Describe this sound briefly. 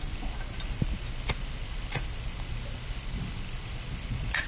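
Zippo lighter being handled: a few faint clicks.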